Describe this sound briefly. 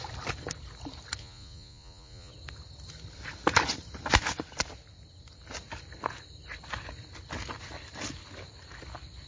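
Water sloshing and splashing as a person wades through a shallow river pool, with irregular wet slaps and knocks on a stone slab as a wet cast net is handled on the rock. A faint steady high whine sits underneath.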